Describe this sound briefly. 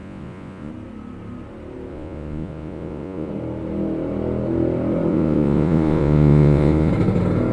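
A motor vehicle driving past.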